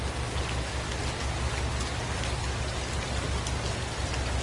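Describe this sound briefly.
Steady outdoor background noise: an even hiss over a low rumble, with a few faint scattered ticks.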